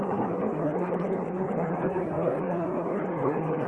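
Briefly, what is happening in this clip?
Freight train rolling past: a steady noisy rush of the cars on the rails.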